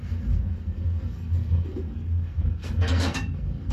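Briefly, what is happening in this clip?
A steady low rumble.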